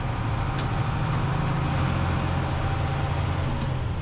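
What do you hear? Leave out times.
Bedford YMQ coach's diesel engine heard from on board while under way, a steady low drone whose pitch rises and falls several times as the revs change.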